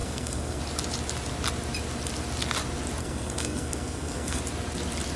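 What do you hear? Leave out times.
Cooked lobster being pulled apart by hand: soft squishy tearing of the meat and small crackles of shell.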